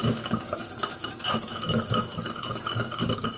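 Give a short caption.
Small wire whisk stirring a lemon glaze in a small glass bowl.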